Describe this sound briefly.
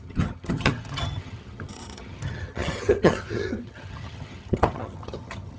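A man coughing several times in short fits.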